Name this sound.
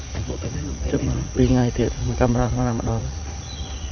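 monkey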